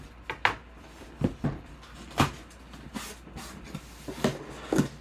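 Cardboard shipping box being opened by hand, its slit-taped flaps pulled back and the inside handled: a string of sharp knocks and scrapes, about eight in all, the loudest about two and a half seconds in.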